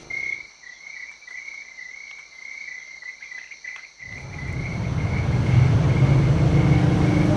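Crickets chirping steadily in a high, pulsing trill. About halfway through, a low hum comes up under it and grows louder.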